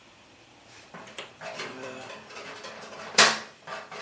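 Handling noises from mixing acrylic paint: light knocks and rubbing of painting tools and paint pots, beginning about a second in. One sharp, loud knock comes about three and a half seconds in.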